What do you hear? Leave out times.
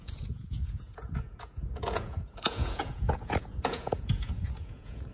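Seat lock and latch of a Suzuki Satria FU 150 being worked by hand.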